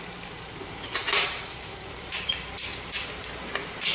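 A small glass bowl knocked against the rim of a large aluminium cooking pot, clinking with a short high ring about six times, most of them in the second half, to shake out the last of the chilli powder.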